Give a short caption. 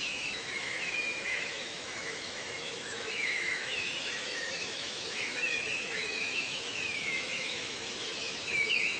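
Nature soundscape of many birds chirping, with short swooping calls overlapping one another above a steady background hiss. A few calls stand out louder than the rest.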